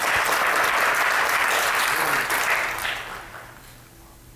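Congregation applauding, a burst of many hands clapping that dies away over about three seconds.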